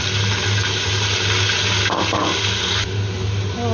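Ginger, garlic and onion paste tipped into hot oil in an aluminium pot, sizzling loudly as it is stirred with a wooden spatula. The sizzle drops away suddenly about three seconds in.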